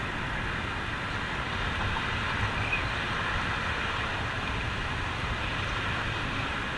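Steady rushing noise of a bicycle ride heard through a GoPro: wind over the camera and tyres rolling on pavement, with road traffic passing alongside.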